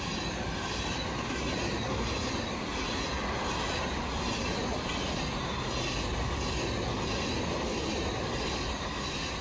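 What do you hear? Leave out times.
A freight train of covered hopper cars rolling past close by: a steady rumble of steel wheels on rail, with a regular clickety-clack and a faint thin wheel squeal held throughout.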